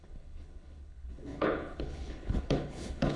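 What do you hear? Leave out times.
Light knocks and rubbing as two Valchromat panels are shifted into line and clamped at a wooden workbench.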